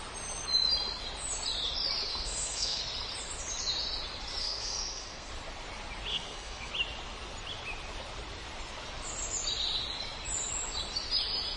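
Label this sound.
bird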